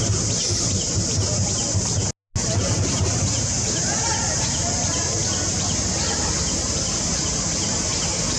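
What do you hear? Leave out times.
Outdoor ambience with a steady, high insect chorus.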